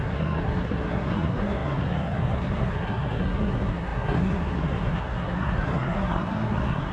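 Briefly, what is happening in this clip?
Harley-Davidson Sportster SuperLow 883's air-cooled V-twin running through its stock exhaust while being ridden, over a steady rush of wind and road noise.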